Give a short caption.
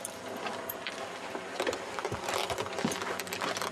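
Scattered clinks and rattles of a landing net and a metal fishing rig as a netted walleye is handled on a boat floor.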